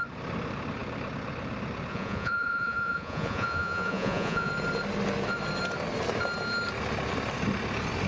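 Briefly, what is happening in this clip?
Reversing alarm of a JCB 2CX backhoe loader beeping in a steady on-off pattern over its running diesel engine.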